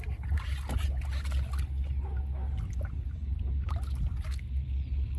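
Shallow water sloshing and splashing in a plastic kiddie pool as a dog steps about and noses at a leash in it, in irregular small splashes over a steady low rumble.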